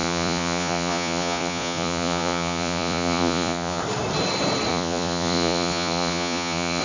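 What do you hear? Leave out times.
High-pressure washer jet spraying water onto a truck's metal guard rails, fuel tank and tyres: a loud, steady hiss of spray with a faint high whine.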